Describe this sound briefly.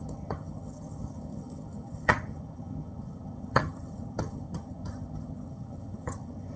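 Stainless steel rolling pin rolling out dough on a wooden cutting board, with scattered sharp clicks and knocks of the pin against the board.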